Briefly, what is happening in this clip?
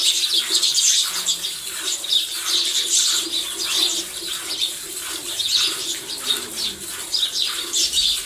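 Gir cow being milked by hand: a steady rhythm of quick milk squirts, each a short hiss.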